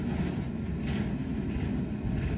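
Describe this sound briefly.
Open freight wagons rolling past: a steady rumble of steel wheels on rail, with rhythmic clicking as the wheels cross rail joints.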